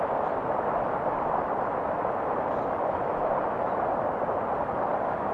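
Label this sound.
noise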